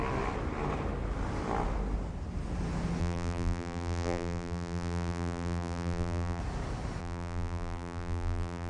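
Steady low rumble and hiss on a passenger ferry's open deck: the ship's engines running, with harbour traffic noise from the quay.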